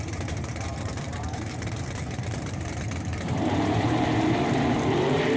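Top Sportsman drag car's engine idling, then revving up about three and a half seconds in and holding at higher revs.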